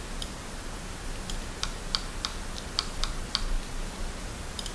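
About a dozen light, uneven clicks from a computer keyboard and mouse, over a faint low hum.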